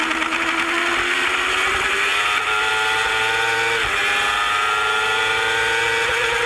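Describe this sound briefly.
Racing superbike engine held at high revs, its pitch rising and falling slowly through the corners, with a few quick dips in pitch as it shifts gear. Heavy wind rush on the bike-mounted microphone runs under it.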